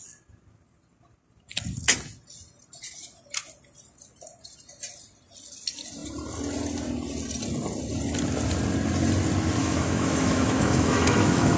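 A few scattered clicks and knocks, then from about halfway a rush of wind and street traffic noise with a low hum that swells steadily louder as the bicycle gathers speed along the road.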